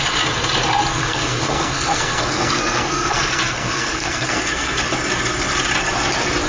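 Water running from a newly plumbed darkroom tap, a steady hiss with a few small ticks and splashes. It comes on right at the start, a sign that the new water line is flowing.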